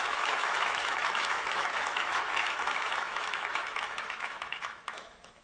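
Congregation applauding. Near the end the clapping thins to scattered claps and dies away.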